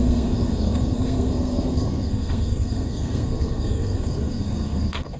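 Steady high-pitched insect chirring over a low background rumble, with a brief sharp sound near the end.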